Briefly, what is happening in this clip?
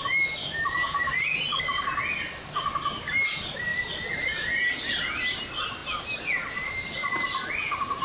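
A mixed chorus of many different forest bird species calling over one another: repeated short trilled notes, chirps and whistles.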